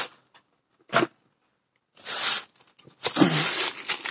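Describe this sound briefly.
Grey plastic mailer bag crinkling and rustling as it is handled, in several short bursts.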